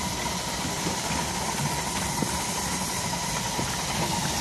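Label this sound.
steam locomotive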